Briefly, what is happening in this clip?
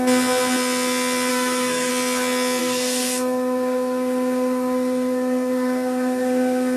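Powermatic 15-inch thickness planer running with a steady whine.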